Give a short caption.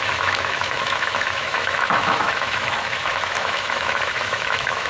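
Chicken pieces and chopped garlic frying in oil in a pot, stirred with a wooden spatula.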